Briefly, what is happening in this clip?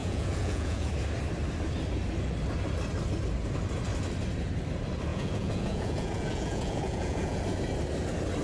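Freight train passing at close range.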